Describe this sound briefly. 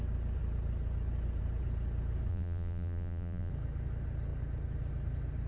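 A vehicle engine idling, a steady low rumble throughout.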